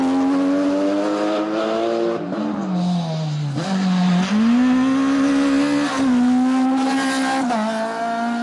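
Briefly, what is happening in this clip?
Rally car engines at full throttle on a stage, revs climbing and dropping sharply with quick gear changes. A Peugeot 306 rally car approaches hard.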